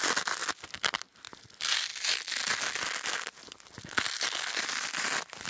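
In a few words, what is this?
velcro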